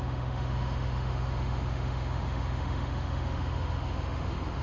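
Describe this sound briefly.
A shuttle boat's engine running steadily with a deep, even drone, under a steady rushing noise.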